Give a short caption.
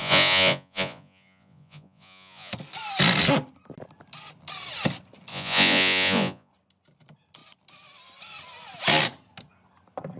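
Cordless drill/driver driving screws into wooden boards in several short runs.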